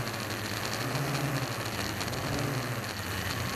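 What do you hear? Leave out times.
Parrot AR.Drone v1 quadcopter in flight, its four electric motors and geared propellers running up close to the hull-mounted camera.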